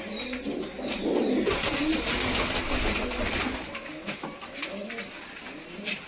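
Domestic pigeons cooing repeatedly in a small loft, with a flurry of wing flapping and scuffling about one and a half seconds in as one bird is caught by hand from its perch.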